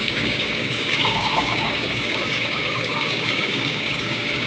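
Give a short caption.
Kitchen tap running steadily, filling a cup with water, with a few faint clinks.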